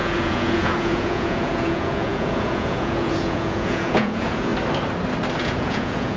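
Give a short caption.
Backhoe loader's diesel engine running steadily while it digs a trench, with a humming tone that changes pitch now and then and a few sharp knocks.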